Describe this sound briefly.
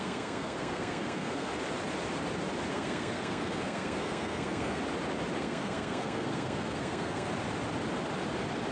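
Atlantic surf breaking on a beach.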